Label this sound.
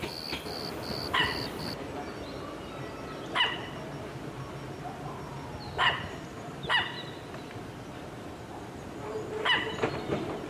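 dog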